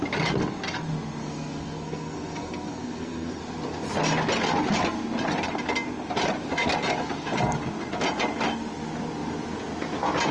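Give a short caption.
Hydraulic excavator running steadily, with irregular knocks and clatters as its steel bucket moves and strikes earth and stones, some in quick clusters.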